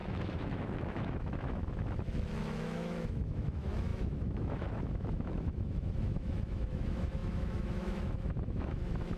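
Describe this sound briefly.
DJI quadcopter's electric motors and propellers buzzing steadily, close to the on-board camera, with wind buffeting the microphone.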